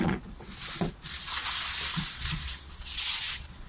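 Dry, papery garlic skins and stalks crackling and rustling in several short bursts as garlic bulbs are handled.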